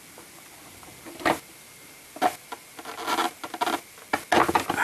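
A hard plastic headlight lens cover and front body panel of a Honda Vario 150 scooter being test-fitted by hand, with plastic wrapping crinkling. Irregular short scrapes, rustles and clicks, thickening from about three seconds in, with the loudest sharp plastic clack about four and a half seconds in.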